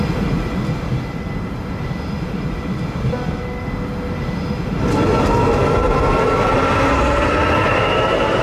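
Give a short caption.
Passenger train at a station platform: a steady low rumble.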